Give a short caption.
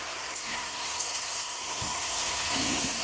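Two whole chickens sizzling as they brown in oil in an enamelled cast-iron pot, with a silicone spatula now and then knocking and scraping as they are turned.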